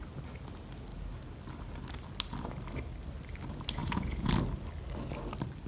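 A cat eating from a bowl: faint chewing with scattered small clicks, the sharpest just before four seconds in.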